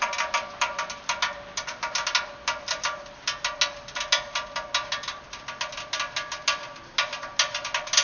rain gutter, tyrševa - rain drop, one after another, quickly